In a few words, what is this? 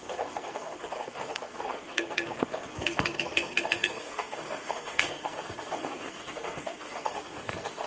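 bird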